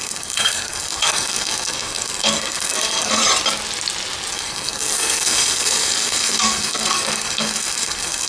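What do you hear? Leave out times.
Zucchini fritters sizzling in hot oil in a stainless steel frying pan, with several sharp metallic clinks as a metal spatula and fork knock against the pan to turn them over.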